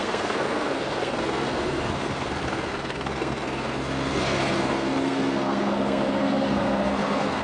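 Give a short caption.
Helicopters running at a riverside helipad.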